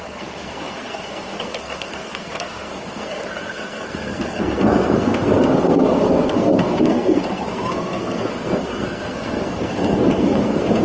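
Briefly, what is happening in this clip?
Long rolling thunder over steady rain.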